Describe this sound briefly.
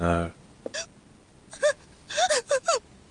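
Human vocal sounds: a loud low groan falling in pitch, a shorter one after it.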